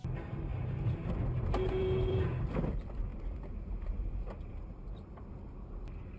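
Car driving on a highway, heard through a dashcam inside the cabin: steady engine and road rumble that starts abruptly shortly after the start, with a short steady tone about one and a half seconds in and a few sharp knocks.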